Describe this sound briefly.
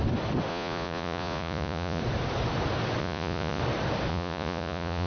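Wind buffeting the camera microphone over a steady rushing of sea and wind.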